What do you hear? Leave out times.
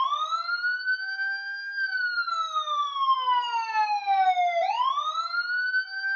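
Emergency siren wailing: each cycle sweeps quickly up in pitch.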